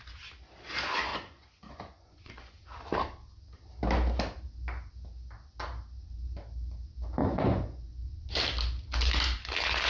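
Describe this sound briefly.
Hands handling a cardboard box of soap bars, with scattered taps, slides and light scrapes.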